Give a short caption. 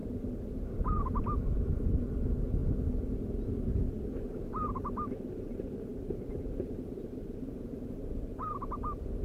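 Zebra dove calling.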